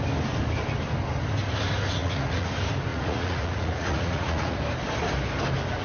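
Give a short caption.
Loaded coal hopper wagons rolling past on steel rails with a steady rumble.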